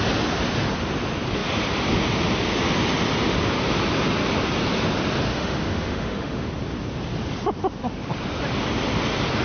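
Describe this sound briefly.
Ocean surf washing up the beach, the rush of breaking waves and foam over sand swelling and easing as each wave comes in.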